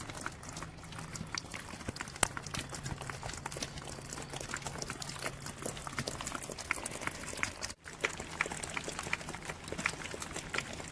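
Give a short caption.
Water dripping and trickling off a wet, mossy rock cliff face into a small pool.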